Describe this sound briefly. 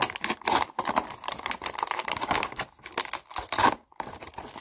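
Foil seal being torn and peeled off a plastic toy blind-box tray, crinkling and tearing in quick, irregular crackles.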